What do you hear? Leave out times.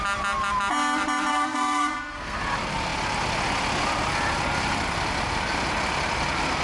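Emergency vehicle sirens wailing, rising and falling and overlapping one another.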